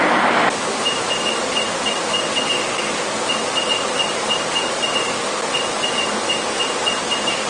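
Small piezo buzzer running off a homemade battery of liquid-filled cups with screw and copper-wire electrodes. It gives faint, high, short beeps about four a second, in three runs with short pauses. There is a soft hiss at the very start.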